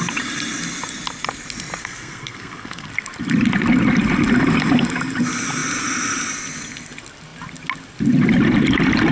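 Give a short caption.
Scuba diver breathing through a regulator underwater.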